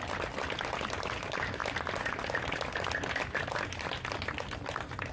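A crowd applauding: a dense, steady patter of many hands clapping.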